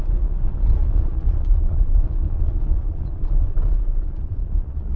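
Steady low rumble of a Fiat Fiorino van's engine and tyres, heard from inside the cabin while it drives along a street.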